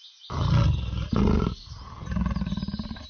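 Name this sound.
leopard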